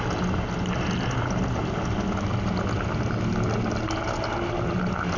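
Steady trickling and bubbling of nutrient solution in a General Hydroponics WaterFarm, water dripping from the top drip ring through clay pebbles back into the reservoir, with a faint steady low hum underneath.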